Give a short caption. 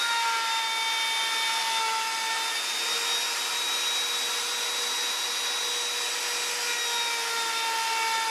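Hand-held plunge router running at full speed while it surface-planes a wooden board, a steady high whine with cutting noise, its pitch sagging slightly now and then as the bit bites.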